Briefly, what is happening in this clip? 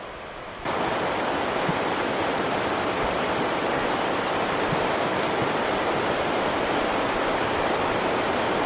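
A fast-flowing river rushing.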